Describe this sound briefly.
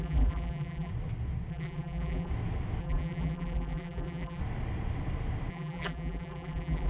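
Steady low rumble inside an Airbus A320 cockpit on the landing roll: engine and runway noise as the airliner slows after touchdown.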